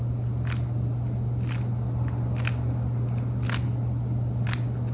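A 3x3 speedcube being turned slowly through an algorithm, one face turn about every second, each turn a short sharp click. A steady low hum runs underneath.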